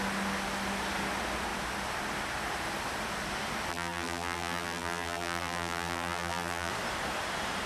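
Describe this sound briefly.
Large river fountain jets spraying and falling back onto the water, a steady rushing hiss.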